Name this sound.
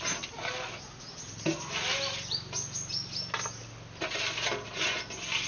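cooking pot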